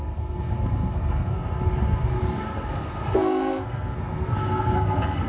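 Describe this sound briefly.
CSX diesel freight locomotive sounding its horn for a grade crossing: two long blasts, a short one and a final long one, the standard crossing signal. Between and under the blasts the engine and the rolling cars of the intermodal train rumble, growing louder as it nears and passes.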